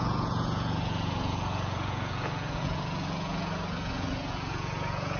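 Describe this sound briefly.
Honda EU22i inverter generator's small single-cylinder four-stroke engine running steadily just after being started, a constant engine hum that grows gradually fainter.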